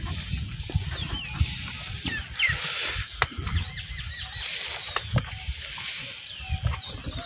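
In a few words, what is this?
birds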